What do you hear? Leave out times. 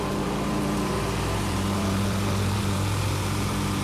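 Zero-turn riding lawn mower engine running steadily.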